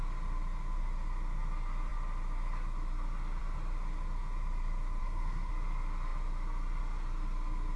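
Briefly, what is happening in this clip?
A small electric motor running steadily: a low hum under an even rushing noise, with a faint steady whine.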